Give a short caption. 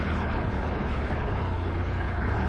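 ATV engine running under way on a dirt trail, its pitch rising and falling with the throttle.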